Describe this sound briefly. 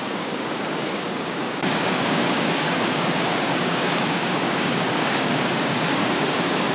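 Steady rush of a waterfall pouring into a rocky gorge, a dense even noise of falling water.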